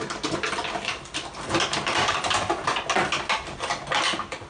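Plastic and cardboard toy packaging crinkling and crackling as it is handled and opened by hand, a quick irregular run of small clicks.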